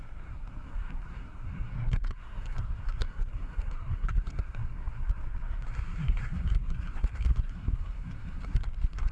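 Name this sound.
wind noise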